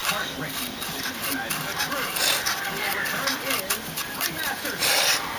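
Soft scratching and rubbing of a brush working weathering chalk onto a plastic HO-scale locomotive shell, with small clicks of handling, and a louder rustle about five seconds in.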